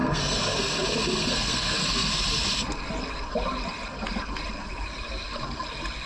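A scuba diver's regulator hissing through one in-breath lasting about two and a half seconds and cutting off sharply, over the low, steady wash of the water.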